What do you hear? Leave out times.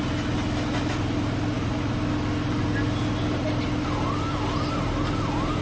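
Steady city road traffic noise from cars and motorbikes.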